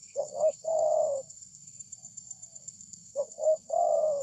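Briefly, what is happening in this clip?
Spotted dove cooing loudly in its rhythmic advertising call.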